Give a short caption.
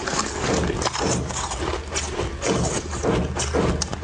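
Close-miked crunching of frosty crushed ice being bitten and chewed, a dense run of crisp crackles, with a metal spoon scraping and scooping through the ice in a plastic tub.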